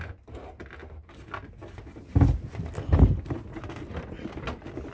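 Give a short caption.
Plastic scraping, scratching and clicking as hands tug at a vacuum hose wand stuck fast in its clip on the body of a Dirt Devil Platinum 1000 upright vacuum cleaner.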